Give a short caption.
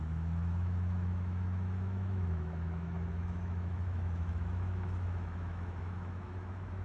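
Street traffic: a steady low hum of car engines.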